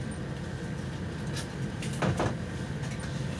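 Inside a Solaris Urbino 18 articulated city bus on the move: a steady low rumble of the running bus, with a sharp double knock, a rattle or clunk from the cabin, a little over halfway through.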